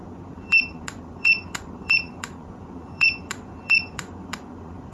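Launch CRP123 V2.0 scan tool's button beeper giving short, high beeps as the arrow button is pressed to scroll, five times, with a pause in the middle. Fainter button clicks fall between the beeps.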